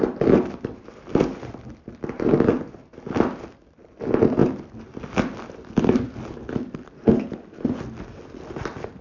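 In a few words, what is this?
bubble wrap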